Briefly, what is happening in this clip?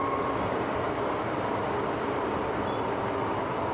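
MTR M-Train subway car heard from inside while running through a tunnel: a loud, steady rumble of wheels and rushing air.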